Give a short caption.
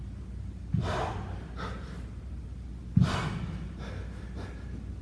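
A man breathing hard, recovering from exertion.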